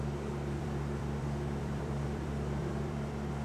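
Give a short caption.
A steady, loud, machine-like hum with several fixed low tones that never change pitch. It starts suddenly at a cut and runs on unchanged.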